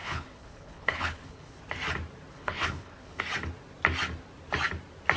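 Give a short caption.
A chef's knife cutting bacon on a wooden cutting board.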